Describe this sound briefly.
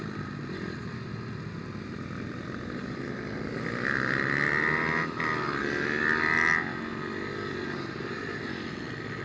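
Onboard sound of a 160cc single-cylinder four-stroke pit bike engine at racing speed, its pitch sweeping up again and again as it accelerates through the gears and dropping back off the throttle into corners.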